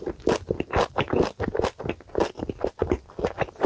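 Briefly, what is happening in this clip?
Close-miked chewing of a big mouthful of leafy ssam wrap with spicy stir-fried chicken: steady, irregular crunches of the greens and wet mouth clicks.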